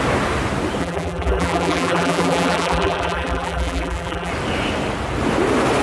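Sea surf washing onto a beach, a steady hiss that swells and falls away in slow waves, one cresting about two seconds in and another rising near the end.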